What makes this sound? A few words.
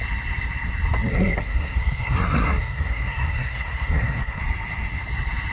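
puppy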